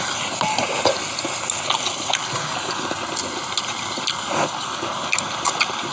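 Scattered light clicks and taps of chopsticks and tongs, about a dozen at irregular intervals, over the faint sizzle of pork belly grilling on a cauldron lid.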